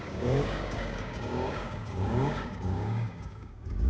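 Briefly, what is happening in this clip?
The DKW 1000 SP's three-cylinder two-stroke engine is revved in a series of short throttle blips, each a quick rise in pitch.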